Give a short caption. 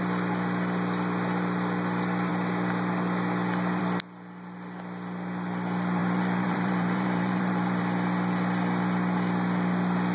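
Steady electrical hum and hiss of running aquarium equipment.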